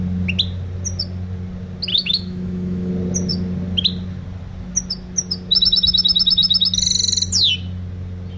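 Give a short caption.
Caged goldfinch hybrid (mixto) singing: a run of short, sharp chirps.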